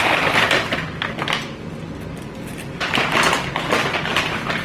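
Paper bag rustling as seeds are shaken out of it into a bowl, then a second seed packet crinkling as it is handled about three seconds in.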